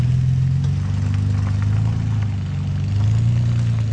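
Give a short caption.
Toyota Tacoma pickup's engine running and revving over slippery mud, its pitch rising and falling several times as the truck pulls away after being freed with traction boards.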